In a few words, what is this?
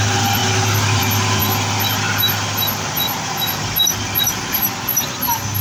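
vehicle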